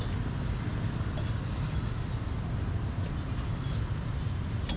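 Steady low rumble of street traffic, with a few light clicks and taps on top.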